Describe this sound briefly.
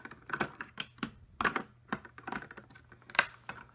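Screwdriver backing out screws from the plastic housing of a Hoover WindTunnel Supreme upright vacuum.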